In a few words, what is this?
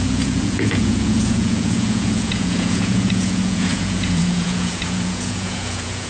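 shears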